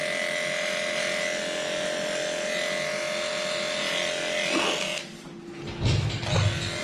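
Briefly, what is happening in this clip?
Cordless electric dog clipper running with a steady hum as it trims a dog's coat.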